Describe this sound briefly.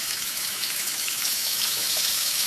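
Freshly washed, still-wet dried anchovies hitting hot oil in a frying pan.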